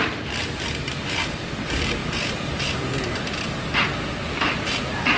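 Front suspension parts of a Suzuki Ertiga, the steering knuckle with its brake disc, knocking and clanking as two mechanics wrestle them onto the lower arm by hand: a few short metallic clanks, mostly in the second half, over steady workshop noise.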